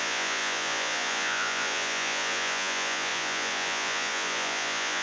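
Waterfall rushing: a loud, steady wash of falling water that does not change.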